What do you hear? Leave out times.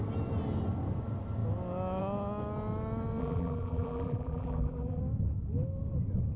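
Vekoma looping roller coaster train climbing the lift hill and cresting, heard from the front seat: a steady rumble with wind noise. Three long whines slowly rise in pitch.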